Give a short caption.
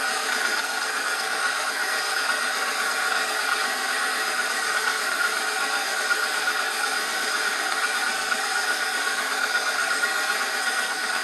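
Oil film friction testing machine running under load: its metal test sample squeals against the spinning roller.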